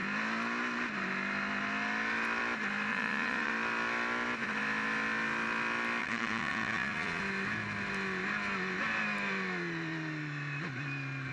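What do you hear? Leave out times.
Onboard sound of a sports prototype race car's engine at racing speed, rising in pitch and dropping at each gear change.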